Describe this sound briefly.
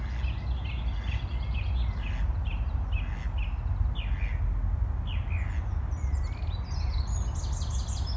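Small songbirds singing in phrases of rapid repeated notes.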